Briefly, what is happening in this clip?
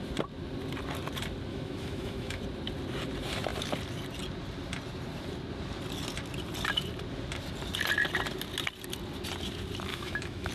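Split firewood knocking and clattering as pieces are picked up and stacked into a canvas log carrier, a run of irregular wooden knocks with a few sharp loud ones.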